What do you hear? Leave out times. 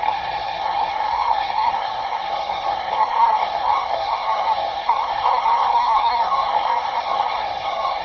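An HO scale model diesel locomotive's DCC sound decoder playing a diesel engine at idle through its small onboard speaker. The idle is steady and thin.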